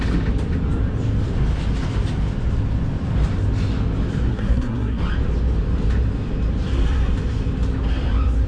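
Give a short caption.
Inside a Vityaz-M (71-931M) low-floor tram under way: a steady low rumble of the running gear with a constant hum, and a few brief rising and falling whines.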